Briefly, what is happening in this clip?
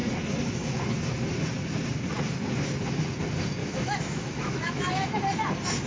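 Argo Parahyangan passenger train's coaches rolling past as it pulls out, the rolling noise growing steadily louder.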